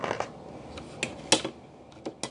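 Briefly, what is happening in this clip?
Snow crab shell being cracked and snapped open by hand.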